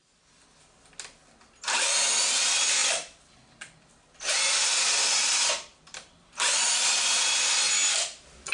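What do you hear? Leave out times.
Cordless drill boring holes into plywood. It starts with a few quick trigger blips.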